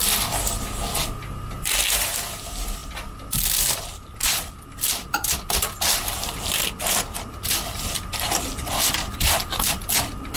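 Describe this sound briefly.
Irregular light clicks, taps and rustles of things being handled by hand, with a faint steady high hum underneath.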